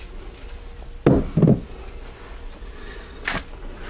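Handling knocks on a workbench: two dull knocks in quick succession a little over a second in, then a single sharp click a little past the middle.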